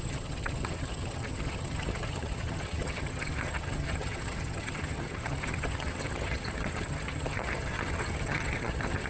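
Dog scooter's wheels rolling over a gravel road: a steady crackle of small stones with scattered sharper ticks.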